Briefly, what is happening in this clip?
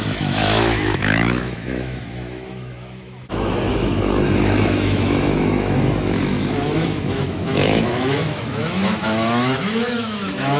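Motorbike engines revving, their pitch rising and falling again and again.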